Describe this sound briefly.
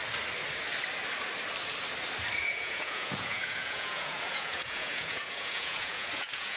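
Badminton arena crowd: a steady din of cheering and chatter from the stands, with a few sharp knocks scattered through it.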